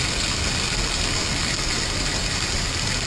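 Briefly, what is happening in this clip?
Rabbit joints sizzling faintly as they brown in butter and oil in a frying pan.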